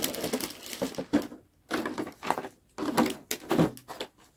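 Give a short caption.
Clear plastic packaging crinkling and rustling as it is handled.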